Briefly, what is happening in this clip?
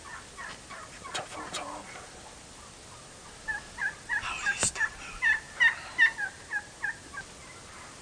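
Wild turkey calling: a few faint notes.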